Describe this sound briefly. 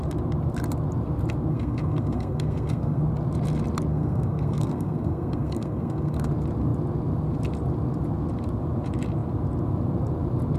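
Cats crunching dry kibble.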